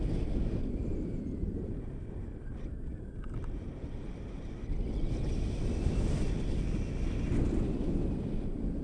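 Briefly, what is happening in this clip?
Wind rushing over the microphone of a selfie-stick camera on a tandem paraglider in flight.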